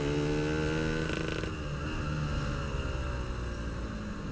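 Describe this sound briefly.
Yamaha RX-King's 135 cc two-stroke single-cylinder engine under way.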